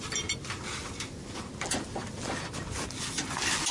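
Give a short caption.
Irregular metallic clinks, rattles and scrapes from a winch cable and its ratchet-strap hardware being unwrapped and handled, with short bursts of clatter scattered throughout.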